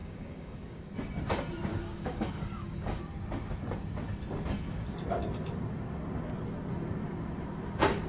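Una Jan Shatabdi's LHB passenger coaches running along the track: a steady low rumble that gets louder about a second in, with scattered clicks and knocks and one sharp knock near the end.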